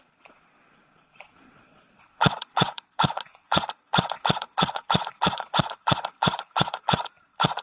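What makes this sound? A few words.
airsoft gun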